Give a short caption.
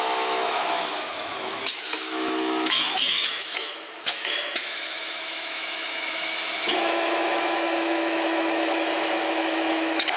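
Masterwood Tekonomat 5000 CNC woodworking machining center running through a cycle: motor whine and mechanical noise that keep changing, with whines that rise and fall in pitch several times.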